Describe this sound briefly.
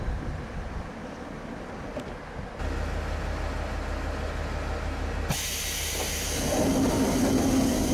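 JR East KiHa 40 series diesel railcar engine and running noise.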